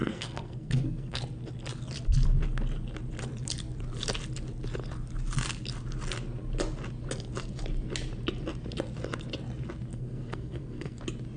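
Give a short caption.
Close-miked biting and chewing of crisp fried samosas: the pastry crunches and crackles in many short sharp bursts.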